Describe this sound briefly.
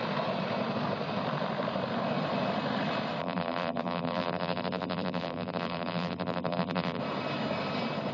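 Helicopter hovering with a load slung on a long line, its rotor and engine running steadily.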